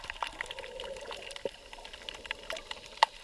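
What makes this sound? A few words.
underwater water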